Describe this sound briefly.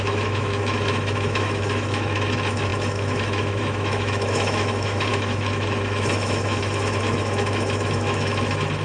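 Clicks and knocks as a brass part is fitted into a lathe's three-jaw chuck and tightened.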